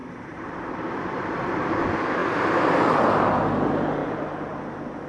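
A car passing by. Its tyre and engine noise swells to a peak about three seconds in and then fades away.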